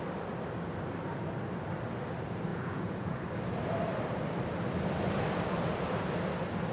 Marks Tey, Colchester, Essex, UK - Wind and Traffic
Recorded around 2am on a bridge over railway tracks. Stereo recording, best listened with headphones.